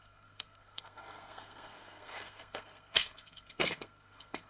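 Snap-off utility knife slicing through packing tape on a cardboard box, a faint scratchy drag. It is followed a little after three seconds by a sharp knock and then a second clack as the plastic knife is handled and put down on the cutting mat.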